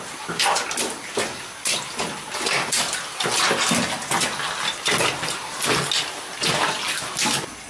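Footsteps in water: a caver's boots splashing and scuffing irregularly through a wet, muddy cave floor.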